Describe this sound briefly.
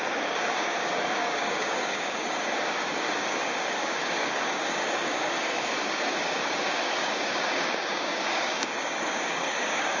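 Whitewater river rapids rushing steadily over rocks.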